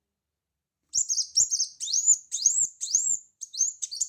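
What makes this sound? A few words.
sunbird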